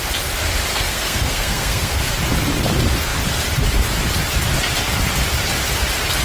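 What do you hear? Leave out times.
Steady monsoon rain falling on trees and surfaces, with scattered individual drops ticking sharply.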